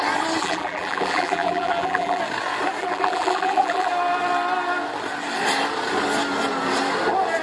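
An off-road 4x4's engine revving hard under load as it drives through mud, its pitch rising and falling, with people's voices mixed in.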